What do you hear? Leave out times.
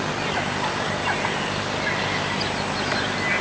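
Scattered short bird chirps and calls, picked up by the microphone inside a swift nest box, over a steady low electrical hum.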